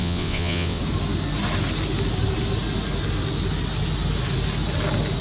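Steady outdoor background hiss with a low hum beneath it, and a few faint rustles of dry fallen leaves as the macaques shift on the leaf litter, about half a second, one second and one and a half seconds in.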